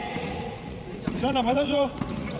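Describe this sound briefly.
A basketball being dribbled on a hardwood gym floor during a game, with players calling out to each other and the sound carrying around a large hall.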